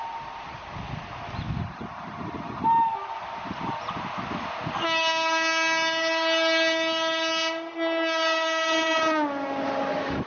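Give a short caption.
WAP-7 electric locomotive's horn.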